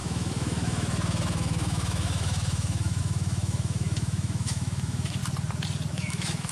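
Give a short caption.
A passing motor vehicle, likely a motorbike.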